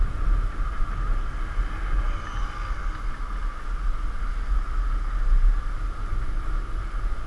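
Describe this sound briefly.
Wind buffeting the microphone of a bicycle-mounted GoPro while riding, a steady, fluttering low rumble with a constant band of noise above it.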